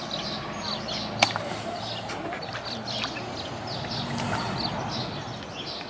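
Small birds chirping and singing in quick repeated phrases over a steady background hiss, with a sharp click about a second in.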